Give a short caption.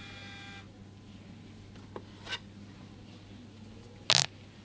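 Coffee vending machine finishing a drink: a click.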